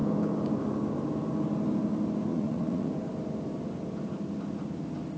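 Violin and grand piano holding a final chord that rings out and slowly fades away.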